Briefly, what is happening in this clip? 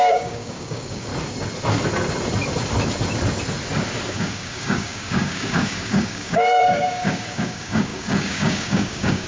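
Ng15 two-foot gauge steam locomotive: a loud rushing hiss.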